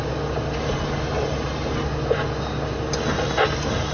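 Kato MR-350R rough-terrain crane's diesel engine running steadily, heard from inside the operator's cab, with two faint clicks about three seconds in.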